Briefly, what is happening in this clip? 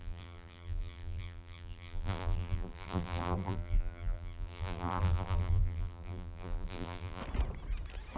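Birds calling outdoors.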